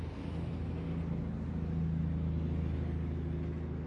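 A motor vehicle engine running with a steady low hum, swelling a little about two seconds in and easing off near the end.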